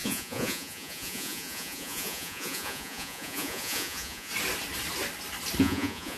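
Plastic sheeting crinkling and rustling in small irregular crackles, with a dull thump about five seconds in; the sound cuts off suddenly just before the end.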